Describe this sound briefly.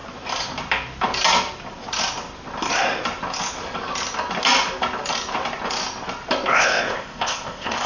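Hand ratchet with a socket clicking in uneven runs of sharp ticks as a long bolt is turned in by hand to fasten a stainless steel license plate bracket.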